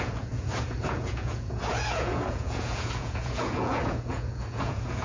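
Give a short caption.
Zipper on a griddle table's carry bag being pulled open in a few separate strokes, with the bag rustling as it is handled.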